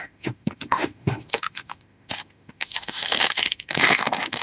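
Trading cards clicking lightly as they are handled, a series of short separate clicks, then from about three seconds in a dense crinkling and tearing of plastic wrapping.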